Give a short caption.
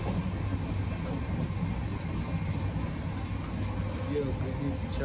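Passenger train running, heard inside the carriage as a steady low rumble.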